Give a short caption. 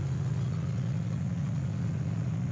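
Rice combine harvester running as it harvests standing rice: a loud, even engine drone that holds steady throughout.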